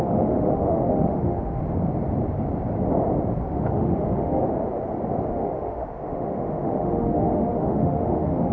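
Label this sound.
wind noise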